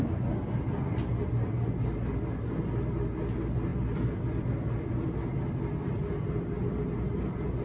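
Wascomat commercial front-loading washing machine running in its wash cycle: a steady low rumble and hum, with one sharp click just after the start.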